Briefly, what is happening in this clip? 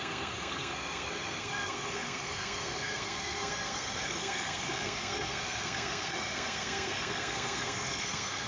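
Alfawise U30 3D printer running a print: a steady hiss from its cooling fans, with faint stepper-motor tones as the print head moves.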